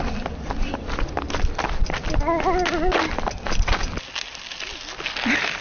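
Running footsteps on a paved path, heard through a rumble of camera handling while the person filming runs. A voice calls out briefly in the middle. The running sound stops abruptly about four seconds in.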